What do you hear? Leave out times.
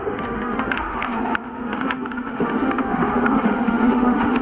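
Muffled underwater water noise through a submerged waterproof camera: water sloshing and bubbling, with many small clicks and knocks, swelling and fading unevenly.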